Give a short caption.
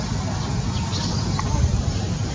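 Steady low outdoor background rumble with scattered faint short ticks and chirps.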